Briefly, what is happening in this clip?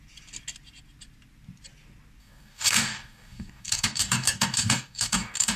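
Bronica camera's waist-level finder hood being worked by hand: faint clicks.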